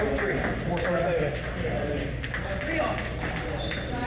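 Table tennis balls ticking off paddles and tables in rallies, a string of light, irregular clicks, with people's voices in the background.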